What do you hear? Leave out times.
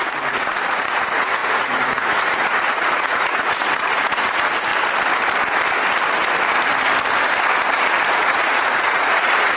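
Large audience applauding steadily: dense clapping at an even level.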